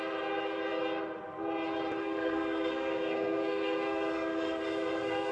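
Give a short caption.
Norfolk Southern freight train's lead locomotive, a GE Dash 9, sounding its multi-note air horn in long blasts with two brief breaks.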